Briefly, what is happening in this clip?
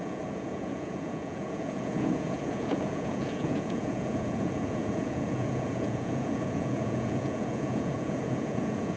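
UPS delivery truck's engine working hard under throttle while its rear wheels spin in deep snow, a steady rumbling drone, with a few brief knocks scattered through it.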